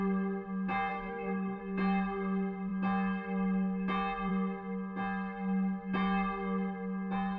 At the church of hosingen on a fresh cold and wind summer evening. The sound of the evening bells. If you listen careful you can hear the swinging of the bells before and after they chime.
Hosingen, Kirche, Abendglocken
Bei der Kirche von Hosingen an einem kalten und windigen Sommerabend. Das Läuten der Abendglocken. Wenn Du sorgfältig hinhörst, dann kannst Du das Schwingen der Glocken vor und nach dem Schlag hören.
Hosingen, église, carillon du soir
A l’église d’Hosingen, un soir d’été frais et venteux. Le son du carillon du soir. En écoutant attentivement, on entend le bruit du balancement des cloches avant et après le carillon.
Hosingen, Luxembourg, 12 September, 18:47